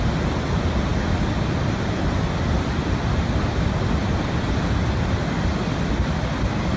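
Steady rush of a large waterfall's white water, starting suddenly just after the start and holding even throughout.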